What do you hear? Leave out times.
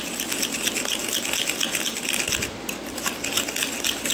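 A metal spoon beating instant coffee, sugar and water by hand in a plastic bowl, clicking and scraping against the bowl in a fast, steady run of strokes. This is dalgona coffee being whipped without a beater, the mixture already turning light and frothy.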